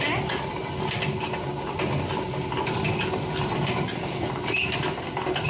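Hand-turned stone quern (chakki) grinding lentils: the upper stone turns continuously against the lower, giving a steady grating, scraping noise with small irregular clicks.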